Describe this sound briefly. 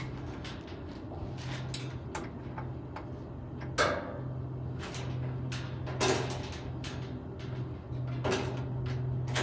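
Steel top and lid of a 1974 Whirlpool belt-drive washer being handled and shut.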